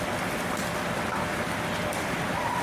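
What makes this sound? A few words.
ambient noise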